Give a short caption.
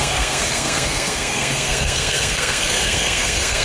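Wind buffeting the microphone over a steady outdoor hiss, with a few soft thumps.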